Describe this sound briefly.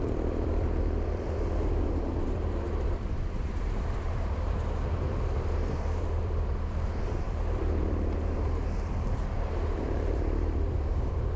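A motorcycle riding along at a steady speed: the engine runs evenly under a heavy rush of wind on the microphone.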